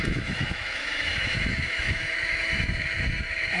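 Steady high whine of a radio-controlled Wedico Cat 966 model wheel loader's electric drive and hydraulic pump working in snow, with wind gusting on the microphone. A voice starts near the end.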